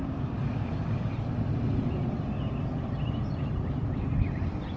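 Outdoor ambience: a steady low rumble with small birds chirping, the chirps coming in about two seconds in.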